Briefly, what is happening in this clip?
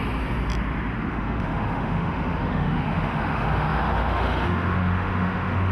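Street traffic noise: a steady wash of passing vehicles with a low engine hum that shifts in pitch now and then.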